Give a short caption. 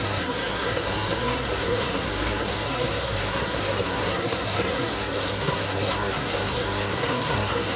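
Probatone P12 Series 2 12 kg drum coffee roaster running through a batch, giving an even mechanical hum with several steady tones and no changes.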